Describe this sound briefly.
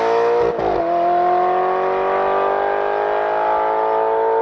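Sports car engines accelerating hard at full throttle through a run of upshifts, their exhaust notes rising and dropping at each gear change.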